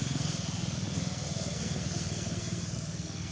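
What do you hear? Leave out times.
Low, steady hum of a motor vehicle engine, fading slowly.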